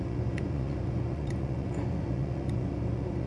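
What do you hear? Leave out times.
Steady low background hum.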